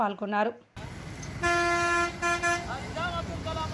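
A vehicle horn honks twice on a busy street, one longer toot and then a shorter one, over traffic noise; voices call out after it.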